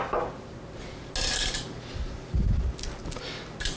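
Metal kitchen tongs and a sheet pan of vegetables being handled: a sharp knock at the start, a short scraping rustle about one and a half seconds in, a dull thump, then a few light clicks.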